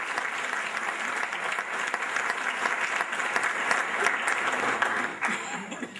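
Audience applauding at the end of a lecture, the clapping thinning and dying away near the end.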